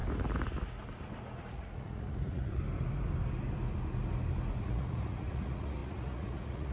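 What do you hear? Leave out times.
A car driving along a snow-covered road, heard from inside the cabin: a steady low drone of engine and tyre noise.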